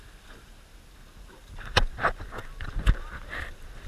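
Wind and sea noise around a small open fishing boat, with a steady low rumble. From about halfway through come a run of sharp knocks and thumps, two of them much louder than the rest.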